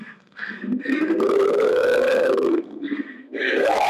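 A person's long, drawn-out vocal cry of about two seconds, rising and then falling in pitch, with a few short vocal sounds just before it.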